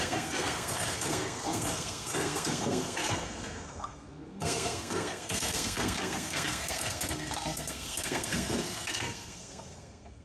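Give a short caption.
Automatic cup filling and foil-sealing machine running: dense, rapid clicking and clattering from its rotary indexing mechanism, heard in segments that change level abruptly.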